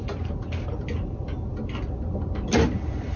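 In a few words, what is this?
sewing machine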